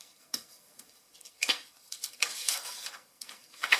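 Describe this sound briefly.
Pieces of cut stained glass clinking and clattering as they are handled on a glass-topped light table, in irregular sharp clicks with a few louder clusters.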